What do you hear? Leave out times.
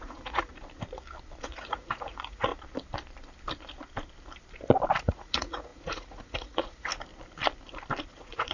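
Close-up eating: bites and crunchy chewing of food, a dense run of crisp crackles with a few louder bites scattered through.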